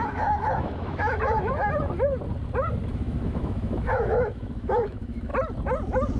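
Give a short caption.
A dog barking and yapping over and over in quick clusters, over a motorcycle engine running steadily.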